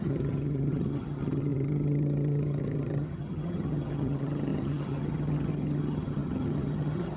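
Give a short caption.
ATV engine running hard on a dirt trail, heard up close, with its revs rising and falling continuously as the throttle opens and closes.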